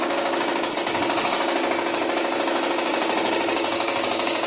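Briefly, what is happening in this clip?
Hydraulic breaker on a JCB backhoe loader hammering into a house wall: a rapid, steady stream of blows over the machine's engine.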